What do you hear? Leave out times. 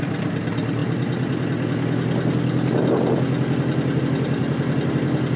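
An engine idling steadily with an even pulse.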